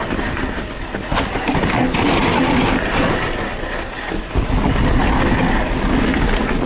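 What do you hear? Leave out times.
YT Capra Core 3 MX mountain bike riding down a rough trail: tyres rolling over dirt and rock and the bike rattling, with wind rush on the microphone.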